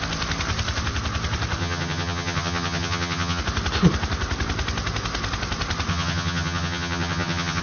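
Helicopter rotor thudding steadily at about ten beats a second, with a short voice-like sound about three and a half seconds in.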